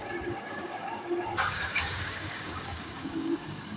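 Night-time outdoor ambience: a steady, high-pitched chirring of crickets starts abruptly about one and a half seconds in, over a faint low rumble, after a stretch of quiet indoor room sound.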